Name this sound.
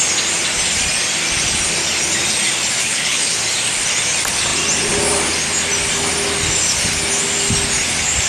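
bird flock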